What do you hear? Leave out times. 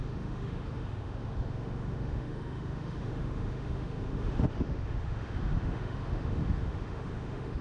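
Car driving.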